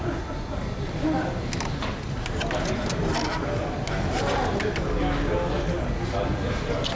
Goss - Grove, Boulder, CO, USA - McGucks